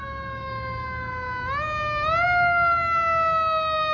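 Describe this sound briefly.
Fire apparatus sirens on a call.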